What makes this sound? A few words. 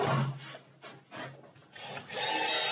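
cordless drill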